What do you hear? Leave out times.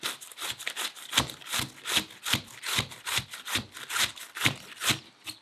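Handheld cabbage shredder drawn repeatedly across a half head of white cabbage, slicing off fine shreds onto a wooden board.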